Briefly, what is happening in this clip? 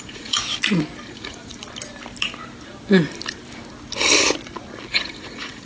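Close-up mouth noises of a person eating instant noodles.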